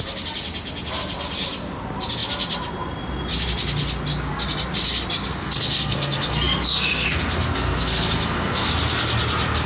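Insects trilling in rapid pulses, high-pitched, starting and stopping in stretches of a second or so. A few quick falling bird chirps come about seven seconds in. The peacock does not call.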